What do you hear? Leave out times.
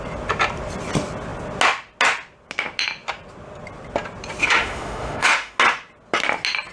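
Hammer blows on a bent steel bracket of a Honda CT70 frame, flattening it: a run of irregular sharp knocks.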